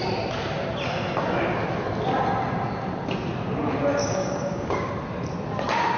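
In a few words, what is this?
badminton racket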